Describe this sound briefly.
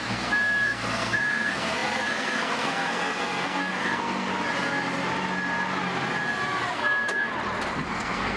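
Diesel engine of a XIAJIN XJ976H block-handler wheel loader running under load, its engine speed rising and falling as it handles a stone block.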